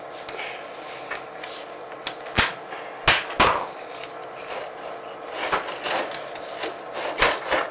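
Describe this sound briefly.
Chimney inspection camera and its push rod scraping and knocking irregularly against the inside of a heating flue as it is lowered.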